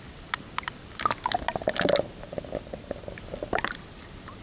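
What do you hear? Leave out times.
Lake water splashing and gurgling against a waterproof action camera's housing as it dips into the water, with scattered sharp ticks.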